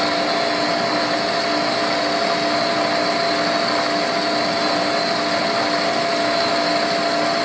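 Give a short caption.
Precision Matthews PM-935TV knee mill running at a steady pitch.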